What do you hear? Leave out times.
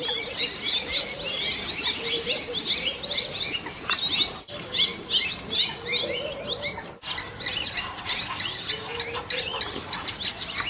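A dense chorus of birds chirping and whistling.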